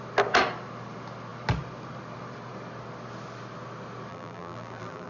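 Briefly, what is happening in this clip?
Jars, a bottle and a small glass dish handled and set down on a bathroom countertop: about a dozen sharp knocks and clicks at uneven intervals, over a steady low hum.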